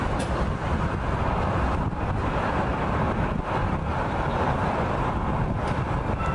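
Valley Metro light rail train and street traffic passing, a steady rumble with wind buffeting the microphone. Near the end a steady tone at several pitches starts up.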